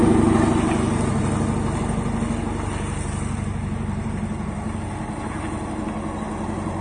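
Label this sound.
truck engine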